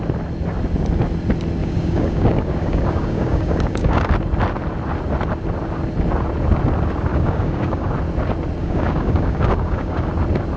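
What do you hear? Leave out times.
Wind buffeting the microphone of a riding motorcycle or scooter, in constant gusts, with the two-wheeler's engine humming steadily underneath.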